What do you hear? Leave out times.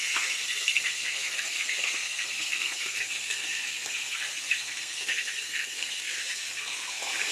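Whole fish frying in hot oil in a steel wok: a steady sizzle with fine crackling that starts suddenly as the first fish goes into the oil.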